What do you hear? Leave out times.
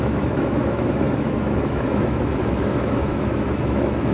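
A 2002 Bard 3-ton wall-hung heat pump running steadily in cooling mode: a low compressor hum under the rush of air from the condenser fan, holding an even level throughout.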